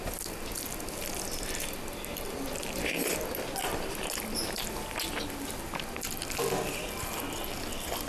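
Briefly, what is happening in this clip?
Close-up eating sounds: fingers squishing rice and gravy together on a steel plate, with chewing and many small scattered clicks.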